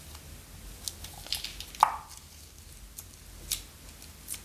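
Small clear plastic bag crinkling and crackling as it is handled and opened, with one sharp snap about two seconds in that rings briefly; sequin confetti is then shaken out of it.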